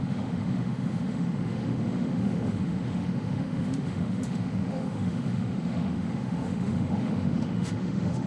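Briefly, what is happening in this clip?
Steady low road and engine noise inside the cabin of a Jeep Liberty driving slowly on a snow-covered road, with a few faint ticks scattered through.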